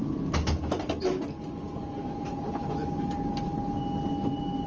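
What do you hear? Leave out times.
Interior of an Alstom Citadis 302 tram standing at a stop: steady hum of the car's equipment with a few clicks and knocks.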